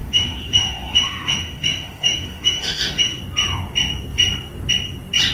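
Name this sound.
animal call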